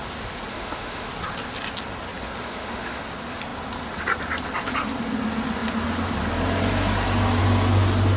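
Siberian husky puppies close to the microphone, with dog panting and a low, steady rumble that grows louder from about five and a half seconds in. Before that, faint scattered ticks.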